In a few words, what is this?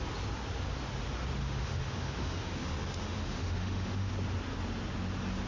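stream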